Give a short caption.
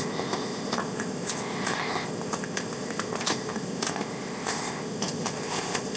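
Square origami paper being folded by hand: scattered light crackles and ticks as the paper is creased and pressed.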